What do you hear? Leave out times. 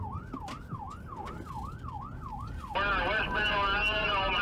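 Police car siren over road noise.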